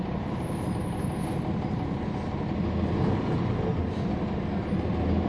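Cummins ISL9 inline-six diesel of a 2011 NABI 40-SFW transit bus, heard from inside the cabin while the bus is under way: a steady engine drone mixed with road rumble, swelling slightly about halfway through.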